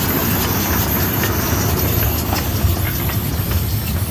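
Ridable miniature-railway locomotive rolling slowly past on its track: a steady low rumble with light clicking that repeats about three times a second.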